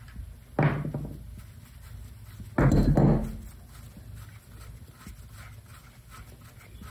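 Metal clanks and knocks as a stuck servo cover is worked by hand on an aluminum Powerglide transmission case: one sharp clank about half a second in, then a louder double knock about two seconds later.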